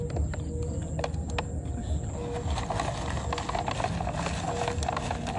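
Close-up eating sounds: chewing with many small clicks and crunches, growing denser about halfway through.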